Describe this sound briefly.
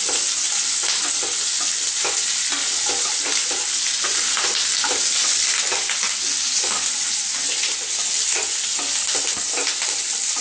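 Oil sizzling in a non-stick pan as whole shallots, garlic cloves, tomatoes and dried red chillies are sautéed, with a wooden spatula stirring and scraping the pan in irregular strokes.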